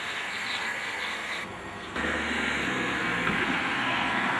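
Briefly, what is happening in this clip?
Roadside ambient noise with voices in the background.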